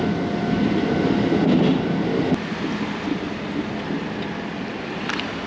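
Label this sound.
train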